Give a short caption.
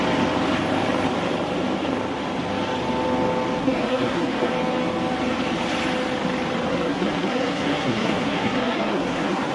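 Eurocopter AS365 N3 Dauphin twin-turbine helicopter hovering close by: steady rotor and turbine noise with a steady whine.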